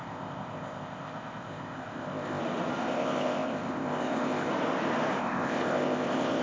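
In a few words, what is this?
fire engine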